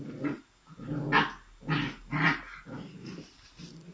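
A dog growling in about five short bursts.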